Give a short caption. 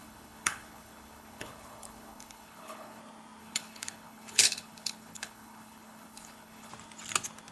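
Irregular small clicks and taps of metal tweezers and a plastic pry tool against a smartphone's internal parts and frame.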